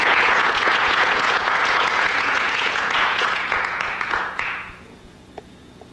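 Audience applauding, which dies away about four and a half seconds in.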